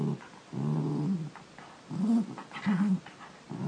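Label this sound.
dog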